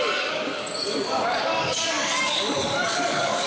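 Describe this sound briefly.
A basketball being dribbled on a wooden sports-hall floor during play, with trainers squeaking on the court and players' voices calling out.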